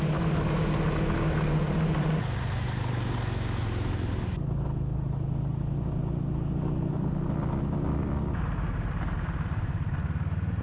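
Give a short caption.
Ski-Doo Grand Touring snowmobile engine running under way, its pitch rising and falling with the throttle.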